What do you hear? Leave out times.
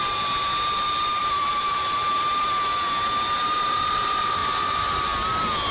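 FPV quadcopter's electric motors and propellers whining at a steady throttle over a rushing hiss.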